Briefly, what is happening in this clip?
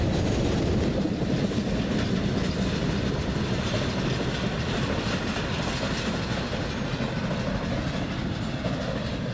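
Diesel-electric freight locomotives placed mid-train run past with a steady low engine drone.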